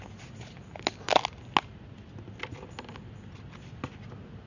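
Light handling noise: a few sharp clicks and knocks of things being moved about, the loudest cluster about a second in, then a few fainter ticks.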